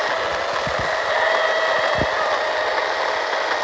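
A 14-inch 40V battery-powered electric chainsaw running at full speed with a steady whine, its chain cutting into a tree stump.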